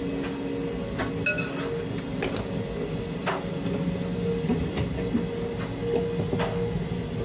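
Metal spoon clinking and tapping against a glass bowl and seasoning jar while seasoning sliced pork: a few sharp taps, one ringing briefly just under one and a half seconds in. A steady mechanical hum from a kitchen appliance runs underneath.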